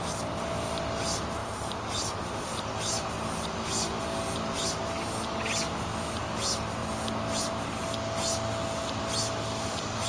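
Small hand pump inflating an air sleeping pad: a short hiss of air with each stroke, about once a second, over a steady low background hum.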